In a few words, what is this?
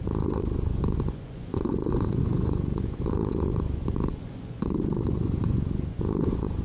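cat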